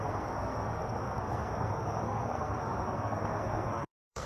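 Steady rushing background noise with a low hum and a faint high whine. It cuts out for a moment near the end.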